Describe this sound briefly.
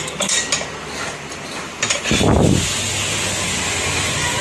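Metal clinks and taps from fitting parts on a Royal Enfield Bullet's footrest and silencer mount by hand.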